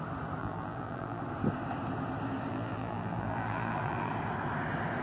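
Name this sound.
ambient noise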